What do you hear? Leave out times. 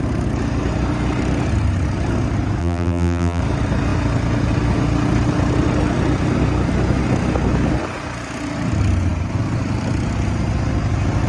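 Kawasaki Prairie ATV's single-cylinder four-stroke engine running steadily while riding.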